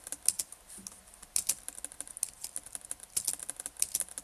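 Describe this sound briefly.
Computer keyboard being typed on: quick keystroke clicks in short, uneven runs.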